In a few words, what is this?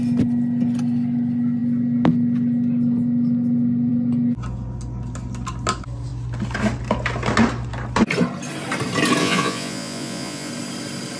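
screwdriver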